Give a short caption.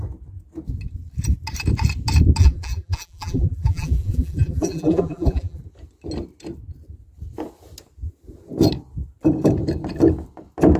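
Plastic pipe fittings being screwed onto a poly tank's bulkhead fitting by hand and gripped with a pipe wrench.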